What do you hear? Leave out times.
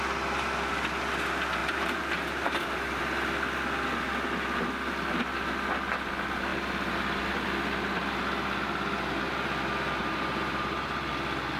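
Kubota MX5400 tractor's diesel engine running steadily under load while grading dirt, pushing with the front loader bucket and pulling a land plane.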